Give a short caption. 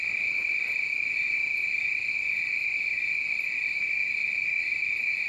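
A chorus of crickets chirping, a dense, unbroken trill on one steady high note.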